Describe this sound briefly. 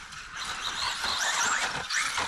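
Brushless electric motor of a Traxxas Bandit RC buggy (Velineon VXL-3s system) whining in repeated rising and falling sweeps as the throttle is worked, over a steady noisy haze.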